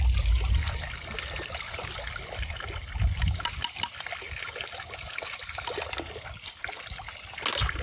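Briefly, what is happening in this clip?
Shallow muddy water sloshing and trickling as hands move plastic toy guns about in a puddle.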